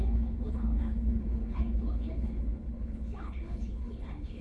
Haining Road, Shanghai - Shanghai Metro
Out of the train entering the station interchange, Line10 (Shanghai Metro), from North Sichuan Road station to East Nanjing Road station, Binaural recording, Zoom H6+ Soundman OKM II